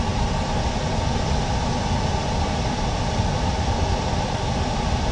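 Steady hum and hiss of background machinery, even and unchanging throughout.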